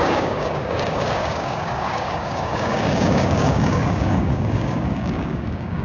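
Loud jet engine noise from a military jet flying past the crowd. It swells again about three seconds in and fades away near the end.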